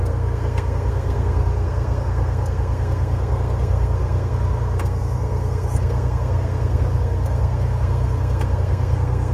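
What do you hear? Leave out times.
Steady low drone inside a semi truck's cab at highway speed: the truck's engine running and its tyres on a snow-covered road, with a faint steady tone and a few faint clicks.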